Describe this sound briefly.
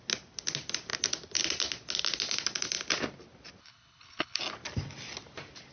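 Clear plastic shrink wrap being torn and peeled off an iPhone 12 Pro box.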